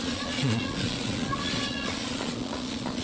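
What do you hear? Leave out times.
Air-fed spray gun misting finish onto a wooden table, with the steady hum and hiss of the compressed-air supply.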